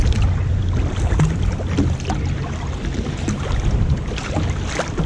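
Strong headwind buffeting the microphone with a steady low rumble, over choppy sea water slapping and splashing irregularly against a sea kayak's hull as it heads out into a force 4–5 wind and swell.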